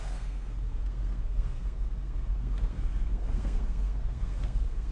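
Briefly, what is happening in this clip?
Vehicle rolling at walking pace over a gravel road: a steady low engine and tyre rumble with wind buffeting the microphone, and a few faint ticks from the gravel.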